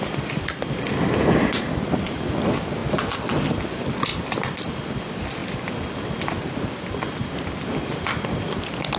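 Crayfish shells cracking and snapping as they are broken apart and peeled by gloved hands, sharp cracks about one every second, with some chewing between them.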